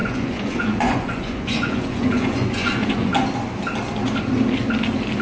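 Omega Seamaster Planet Ocean chronograph's mechanical calibre 9901 movement ticking in a quick, even rhythm, with a few soft knocks and rustles as the watch and its leather strap are handled.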